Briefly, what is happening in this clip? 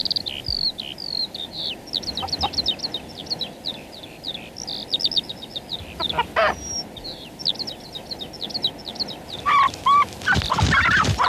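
Quick high bird chirps and twitters throughout.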